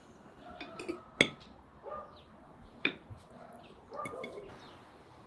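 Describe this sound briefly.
Metal fork clinking against a clay plate a few times as food is scooped onto bread: short, sharp clicks.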